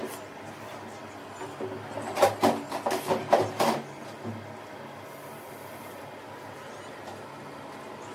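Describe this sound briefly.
Kitchen utensils and metal cookware clattering and scraping.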